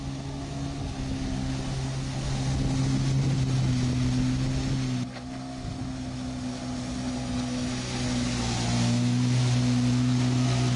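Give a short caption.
Jet ski engine running at speed, a steady motor tone under the rushing hiss of its water spray.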